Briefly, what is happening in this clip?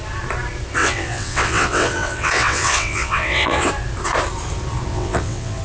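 Paper flour bag crinkling and rustling faintly as it is tipped and squeezed to pour flour.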